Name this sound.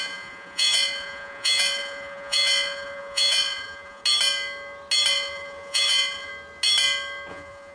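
crossing bell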